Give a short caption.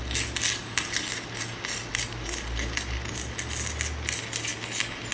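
Stick-welding arc crackling steadily as a bead is run, over a steady low hum.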